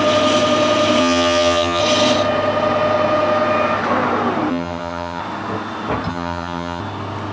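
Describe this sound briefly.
Metal lathe drilling a steel bar with a large twist drill: a loud, rough grinding noise.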